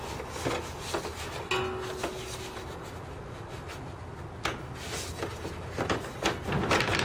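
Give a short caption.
Plastic air filter cover on a riding mower's engine being worked loose and lifted off by hand: a string of plastic clicks, knocks and rattles.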